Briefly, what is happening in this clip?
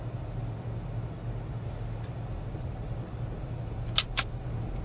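Cabin noise inside a Waymo Chrysler Pacifica minivan moving slowly.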